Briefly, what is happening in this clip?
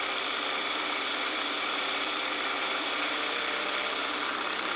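Boeing-Stearman Model 75 biplane's radial engine running in flight, with a loud rush of airflow over the wing-mounted microphone.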